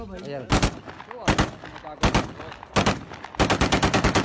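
7.62×39 mm AK-pattern assault rifle fired into the air: four short two-round bursts roughly three quarters of a second apart, then a rapid burst of about ten rounds near the end.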